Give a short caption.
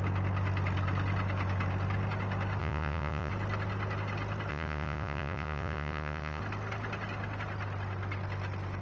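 1949 Caterpillar D2 crawler's four-cylinder diesel engine running at a steady speed as the dozer drives away, slowly fading. It runs evenly, as it should.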